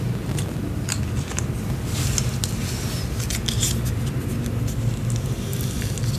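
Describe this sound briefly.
Light clicks, scrapes and crackles of a Kinder Joy's plastic tray being handled and one of its cocoa wafer balls being broken apart, over a steady low hum.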